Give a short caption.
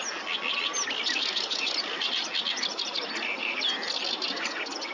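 Birdsong of harsh, chattering phrases repeated again and again with hardly a pause, typical of an oriental reed warbler singing, over a steady background hiss.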